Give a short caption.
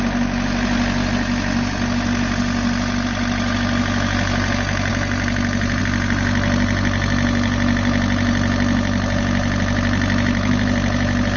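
A Takeuchi mini excavator's diesel engine runs steadily at idle, heard up close through the open engine cover.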